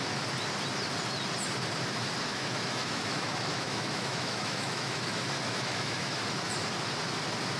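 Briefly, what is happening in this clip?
Steady outdoor ambient noise.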